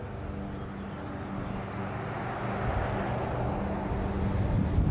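Car engine running with a steady low hum, then road noise swells about one and a half seconds in. Near the end, wind buffets the roof-mounted microphone as the car gets under way.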